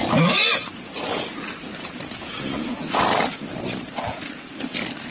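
Horses whinnying, with a loud breathy blast about three seconds in.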